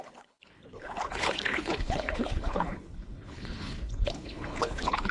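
Kayak paddle strokes: the blade dipping into the lake and water trickling off it, starting about a second in, with a few small clicks.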